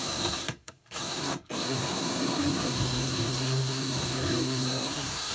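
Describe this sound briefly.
Yellow DeWalt cordless drill boring a hole through the stove platform. It starts with several short trigger pulses, the motor whine climbing each time.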